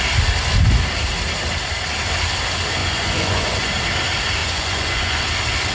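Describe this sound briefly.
Machinery running with a steady hiss and rubbing.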